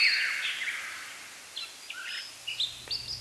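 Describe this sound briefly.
Forest ambience of songbirds chirping and calling.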